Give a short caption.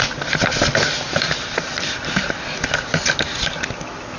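Irregular plastic clicks, knocks and rattles of a small tripod stand being handled and lowered.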